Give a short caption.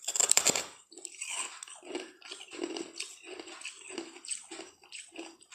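Crunchy bites into a large, airy blue-green disc of crisp food, about seven loud crackling crunches spread through, with close-up chewing and small crackles in between.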